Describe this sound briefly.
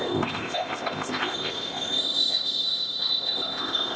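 Volleyballs thumping and bouncing on a sports-hall court, with voices and chatter echoing in the large hall.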